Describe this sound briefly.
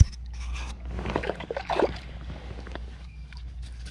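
Water sloshing and splashing as a small brook trout is brought in and scooped into a landing net, over the trickle of a small stream.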